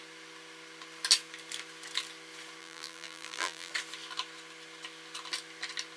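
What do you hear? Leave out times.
Small screwdriver working the screw terminal of an L293D motor-driver shield to fasten the power-supply wires: scattered light metallic clicks and scrapes.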